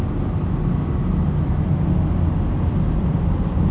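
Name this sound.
machinery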